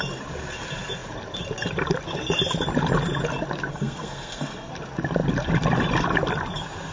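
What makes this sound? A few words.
scuba bubbles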